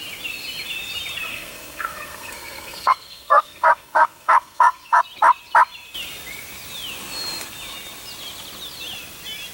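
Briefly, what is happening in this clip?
Hen turkey yelps from a hunter's turkey call.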